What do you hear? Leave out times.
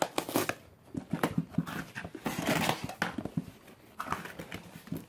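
Cardboard box being opened by hand: packing tape and cardboard tearing, with irregular rustling, scraping and knocking of the box flaps.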